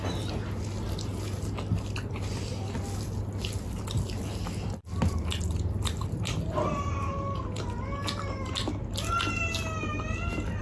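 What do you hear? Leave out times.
Eating by hand from steel plates: fingers mixing rice and curry with sharp clicks against the metal, and chewing.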